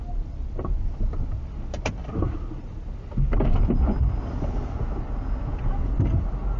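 Low rumble of a stopped car heard from inside its cabin, with a few scattered clicks and knocks and a louder cluster of knocks about three and a half seconds in.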